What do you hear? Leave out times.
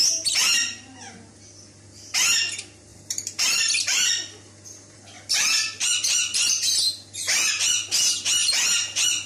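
Several Fischer's lovebirds giving loud, shrill chirps in rapid bursts, with short pauses between the bursts, over a steady low hum.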